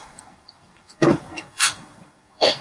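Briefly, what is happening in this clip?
Handling and movement noises close to the microphone.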